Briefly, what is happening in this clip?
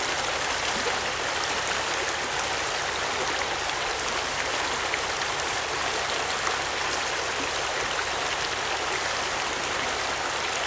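Shallow rocky trout stream flowing steadily over riffles and pocket water, a constant even wash of water noise.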